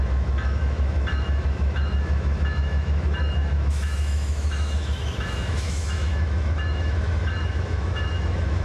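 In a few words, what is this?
diesel locomotive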